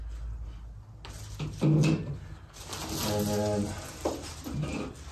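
Plastic wrapping crinkling as a cable is unwrapped, with a sharp knock about one and a half seconds in and a brief steady tone partway through the rustling.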